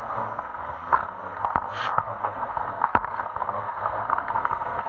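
Jet ski running over the water: a steady engine drone under a hiss of water and wind on the microphone, with scattered sharp knocks and a short hiss about two seconds in.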